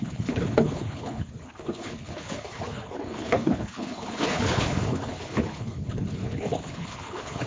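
Wind on the microphone and water against the hull of a small fishing boat at sea, a steady low rush with a few short sharp knocks scattered through it.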